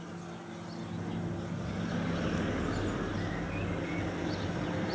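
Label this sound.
train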